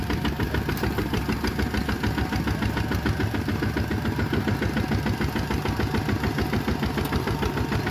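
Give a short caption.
Two-wheel walking tractor's single-cylinder diesel engine running steadily with a fast, even chugging beat as the tractor is driven through the field.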